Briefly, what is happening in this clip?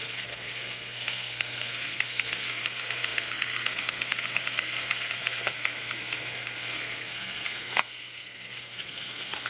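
Motorised toy Thomas the Tank Engine train running: the steady whir of its small motor and gears, with a scatter of light clicks.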